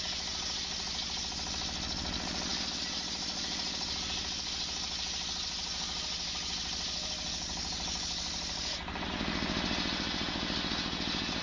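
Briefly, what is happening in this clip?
A table circular saw ripping coconut-wood planks, driven by a stationary single-cylinder diesel engine running with a fast, steady pulse under the whine of the blade.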